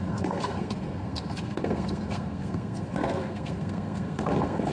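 Tennis rally on a hard court: four sharp racket strikes on the ball, about one and a half seconds apart, with lighter ticks of ball bounces and footwork between them, over a low steady crowd hum.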